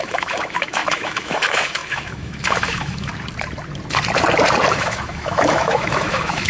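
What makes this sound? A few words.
water splashing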